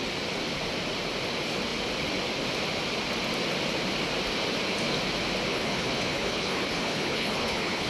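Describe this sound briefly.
Heavy rain falling steadily.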